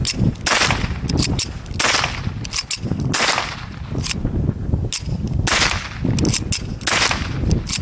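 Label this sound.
pistol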